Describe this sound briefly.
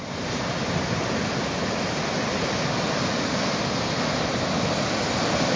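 Sea surf and wind on the microphone, a steady rushing noise.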